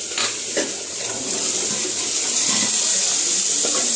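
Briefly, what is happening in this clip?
Boiled chickpeas and potato pieces sizzling in hot oil in a kadai.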